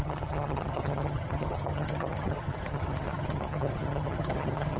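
Truck rolling down a gravel driveway, heard from inside the cab: a steady low rumble with scattered pops and crackles of gravel under the tyres.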